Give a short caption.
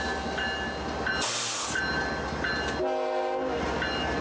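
Diesel freight locomotives, among them Canadian Pacific heritage SD70ACU 7012, rumble steadily at close range as they creep past.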